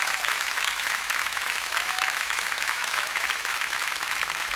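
Concert audience applauding: many hands clapping steadily.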